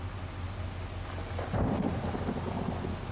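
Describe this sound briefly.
Thunderstorm.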